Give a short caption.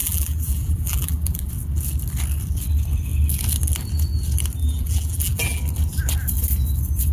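Outdoor garden ambience: a steady low rumble of wind on the microphone, with scattered light clicks and rustles from handling and a few faint short bird chirps.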